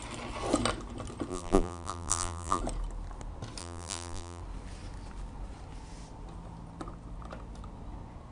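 Light scattered clicks and rattles of plastic connectors, wires and a metal-and-plastic projector lens being handled while an H1 xenon bulb is fitted into a bi-xenon lens, with a few sharper clicks about one and a half to two and a half seconds in.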